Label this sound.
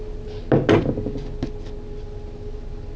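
knife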